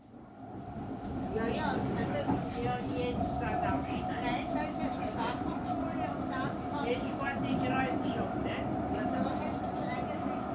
Eggenberger Alle, Graz, Austria - Tram Journey to FH Joanneum, Graz - Bim Journey to FH Joanneum, Graz
Journey through Eggenberg with the so called "Bim", the famous tram line of the City of Graz, Austria. Stopping at the station "FH Joanneum, University of Applied Sciences".